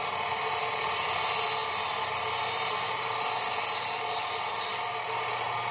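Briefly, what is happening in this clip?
A machine tool working steel, giving a steady metallic ringing with several held tones.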